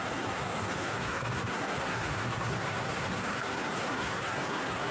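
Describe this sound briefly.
Steady rushing outdoor noise.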